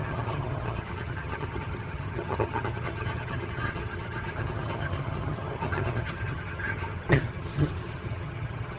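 Colored pencil scratching lightly across paper in short shading strokes, over a faint steady hum. Two soft knocks come about three-quarters of the way through.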